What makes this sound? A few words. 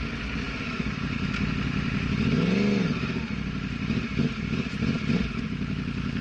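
motorcycle engine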